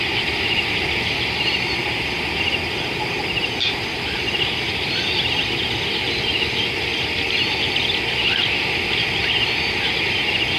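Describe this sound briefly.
Steady dusk chorus of birds and insects: a dense, unbroken layer of small chirps and trills.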